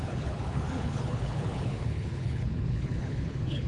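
Steady low rumble of a moving road vehicle: engine and road noise at an even level.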